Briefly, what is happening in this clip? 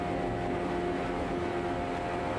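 Interior sound of a JR 115-series electric multiple unit running at steady speed. The MT54 traction motors give a steady multi-tone hum over the rumble of the wheels on the rails.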